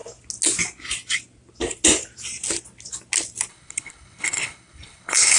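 Close-up eating sounds of Oreo ice cream cake: chewing and mouth noises, with scattered short clicks and scrapes from a spoon, and a longer scraping, crunching stretch near the end as a piece of the cake is bitten.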